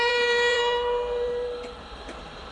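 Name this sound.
train horn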